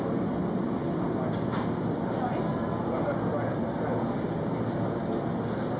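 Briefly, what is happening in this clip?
Supermarket background: a steady murmur of hum and noise with faint, indistinct voices, broken by a few knocks.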